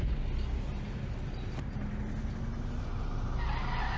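Steady low rumble of a car driving in road traffic, with a higher hiss joining near the end.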